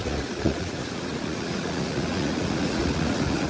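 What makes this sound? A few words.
storm wind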